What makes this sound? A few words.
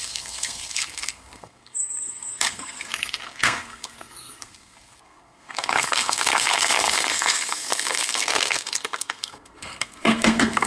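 car tyre crushing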